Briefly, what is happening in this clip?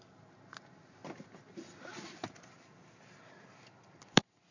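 Scattered small clicks and rattles of things being handled inside a car cabin.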